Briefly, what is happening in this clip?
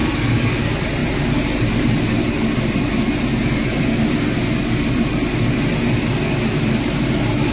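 PVC pulverizer (plastic milling machine) running steadily while grinding PVC profile into fine powder, together with the vibrating sieve at its outlet. The noise is a loud, even mechanical hum with a hiss over it.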